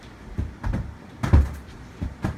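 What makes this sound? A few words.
beach ball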